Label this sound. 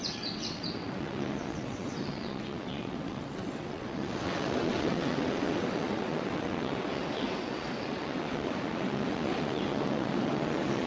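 surf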